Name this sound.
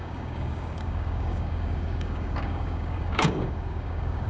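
truck engine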